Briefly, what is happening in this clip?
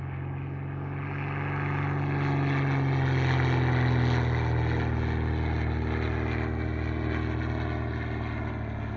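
Zlín Z 526's piston engine and propeller droning as the aerobatic trainer flies its display, the pitch sliding up and down through the manoeuvres.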